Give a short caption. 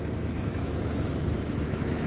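Large bus diesel engine idling steadily, with an even low drone that holds through the whole stretch.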